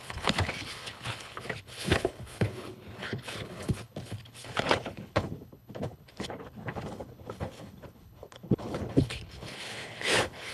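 Sheets of paper being handled on a table: short rustling and sliding sounds a few seconds apart, the loudest near the end.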